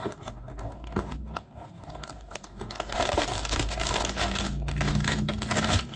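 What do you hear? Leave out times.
Clear plastic wrapping crinkling and tearing as fingers pick it off a cardboard trading-card box.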